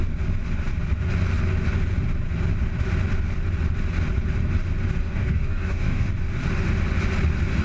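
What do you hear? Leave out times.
Car on the move: a steady low rumble of engine, road and wind noise picked up by a camera mounted on the bonnet.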